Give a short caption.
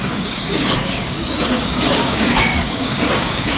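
Electric slot cars racing past on a multi-lane banked track.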